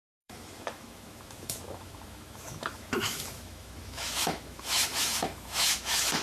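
Wooden parts of a plywood drill jig handled by hand: a few light taps, then from about halfway several short scraping rubs of wood on wood with sharp knocks, as the slide and stop block are moved.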